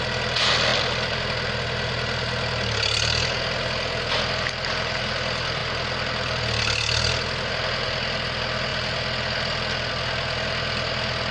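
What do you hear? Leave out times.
A 1966 John Deere 2020 tractor's four-cylinder gas engine idling steadily, with a few short swells in its sound.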